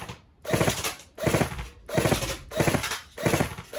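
Electric airsoft rifle (AEG) firing in three-round burst mode: rapid triples of shots with the motor and gearbox cycling, repeated about every two-thirds of a second, roughly seven bursts in a row.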